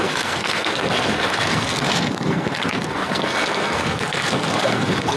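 Wind buffeting the microphone and sea water lapping against a small boat's hull, with a few light clicks.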